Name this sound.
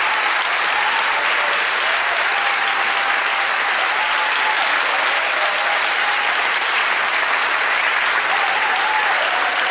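audience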